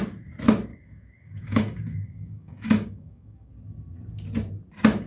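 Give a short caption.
Kitchen knife dicing carrot on a plastic cutting board.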